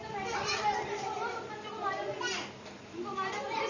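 Several young children chattering and calling out over one another, with no clear words.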